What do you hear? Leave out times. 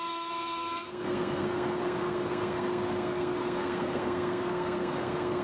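Class 37 diesel-electric locomotive 37905 (Ruston engine) running along the line, heard from the cab as a steady rumble and hiss with a constant hum.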